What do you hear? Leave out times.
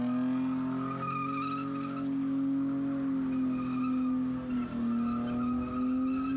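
Car engine held at high revs while the spinning tyres screech and hiss on tarmac in a smoky burnout.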